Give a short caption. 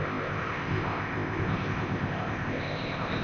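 Several two-stroke racing kart engines running at speed, swelling and easing as the karts pass.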